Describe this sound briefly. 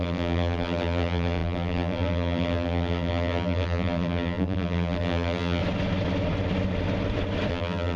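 Fishing boat's engine running steadily at idle, an even drone.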